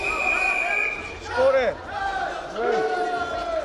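A referee's whistle blast, one steady high note about a second long, stopping the wrestling bout, followed by shouting voices.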